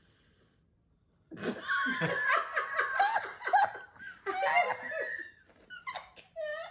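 A woman bursts into hearty laughter about one and a half seconds in, her hand over a mouthful of food. It trails off into shorter, breathy bursts of laughter.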